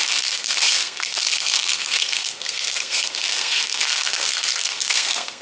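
Christmas wrapping paper crinkling and crackling as a dog worries at a wrapped present with its muzzle, in busy, uneven bursts with short lulls.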